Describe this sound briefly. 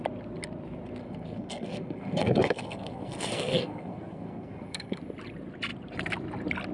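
Water lapping and sloshing against the hull of a small outrigger boat, with wind and a few sharp knocks of things bumping against the boat.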